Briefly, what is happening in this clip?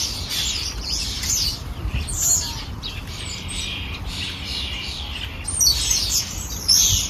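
House sparrows chirping: a busy run of quick, overlapping chirps.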